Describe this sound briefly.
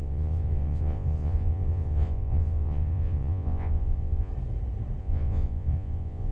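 Hakodate City Tram 8000-series streetcar running, heard from inside the car: a steady low rumble of wheels and motors with scattered clicks from the rails.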